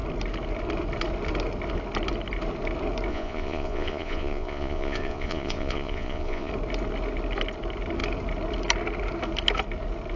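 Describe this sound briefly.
Steady wind and road rumble on a bike-mounted camera while cycling along a tarmac road, with scattered small clicks and rattles.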